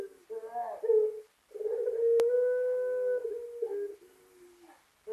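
Ringneck dove (puter) of the big-voiced 'pelung' type cooing: a short wavering rise, then a long low coo held steady for almost two seconds, dropping lower and fading at its end. A new coo starts near the end.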